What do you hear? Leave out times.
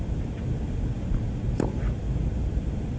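Tennis racket strikes.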